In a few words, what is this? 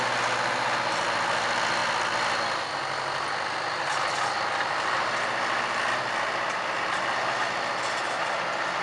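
tractor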